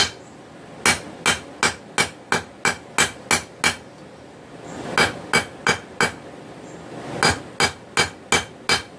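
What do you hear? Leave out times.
Hand hammer striking red-hot 5/16-inch round steel bar on an anvil.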